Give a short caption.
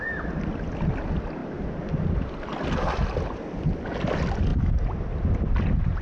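Wind rumbling on the microphone over the steady rush of a shallow river.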